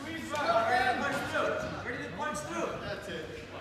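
Indistinct voices talking and calling out, quieter than the coaching shouts around them.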